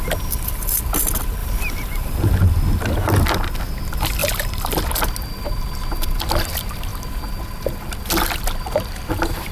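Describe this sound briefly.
Water slapping against a kayak hull, with wind rumbling on the microphone. A hooked snook thrashes alongside, making several sharp splashes.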